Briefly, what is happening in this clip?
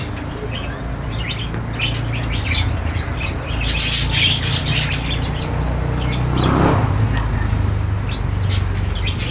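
Budgerigars chirping in short clustered bursts, several times with pauses between, over a steady low rumble.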